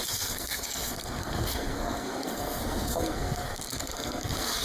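Plastic packaging bag crinkling and rustling as hands handle it, with irregular small crackles and rubs.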